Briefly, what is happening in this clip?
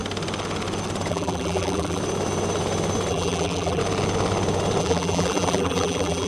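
Small helicopter flying close by with an underslung fertiliser bucket: steady engine and rotor noise with a thin high whine running through it.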